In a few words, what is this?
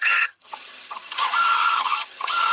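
cordless drill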